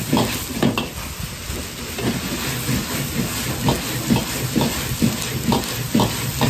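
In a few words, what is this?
wok ladle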